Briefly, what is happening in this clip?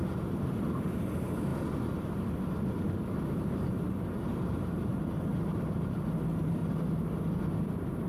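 Truck engine and road noise heard from inside the cab while driving at a steady speed: a constant low drone.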